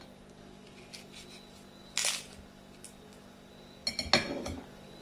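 Small kitchen knife cutting a peach, with a short scrape about two seconds in, then a quick cluster of clicks and clinks near the end as the knife knocks against a plate.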